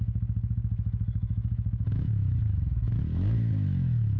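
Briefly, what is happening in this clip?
TVS Ronin 225's single-cylinder engine and exhaust.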